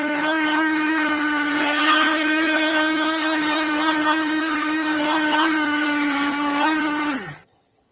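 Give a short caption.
Electric immersion (stick) blender running in crêpe batter.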